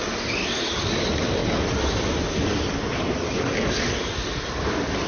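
Radio-controlled short course trucks racing on an indoor carpet track: a steady mix of motor whine and tyre noise, with one motor whining up in pitch as it accelerates about half a second in. A few sharp knocks from the cars hitting boards or landing.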